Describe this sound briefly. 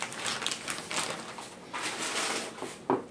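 Hands handling a plastic bag of defrosted ravioli and laying the pieces in glass baking dishes: scattered soft knocks and clicks among stretches of rustling.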